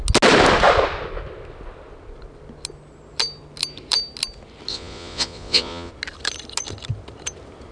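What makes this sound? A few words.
revolver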